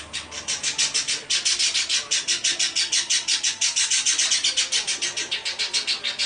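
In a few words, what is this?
java sparrow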